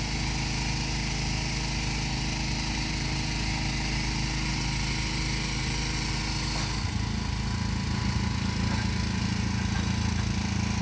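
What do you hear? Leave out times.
Aipower APW 4400 high-pressure washer running on its 459 cc engine, with the hiss of the water jet spraying over the steady engine note.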